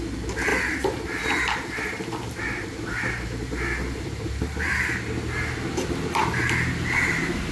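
Crows cawing over and over, short calls coming one or two a second, over a low steady hum. A sharp click comes about six and a half seconds in.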